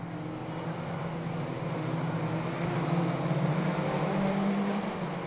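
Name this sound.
race car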